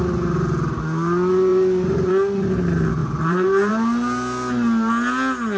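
Hatchback rally car's engine revved at the start line, its pitch swelling up and down several times. About halfway it climbs and is held higher, then drops back near the end.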